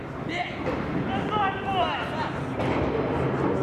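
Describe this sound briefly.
Men shouting short calls across a football pitch during play, with several voices overlapping, over a steady outdoor background noise.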